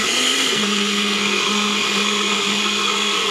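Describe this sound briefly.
Personal bullet-style blender switched on by pressing the cup down onto its base, its motor blending basil pesto.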